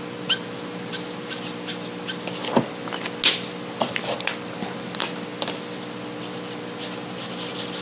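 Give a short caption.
Copic marker nib flicking short strokes onto paper.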